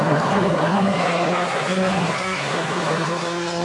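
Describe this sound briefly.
Several stock car engines running at once as the pack laps the track, their notes overlapping and rising and falling in pitch.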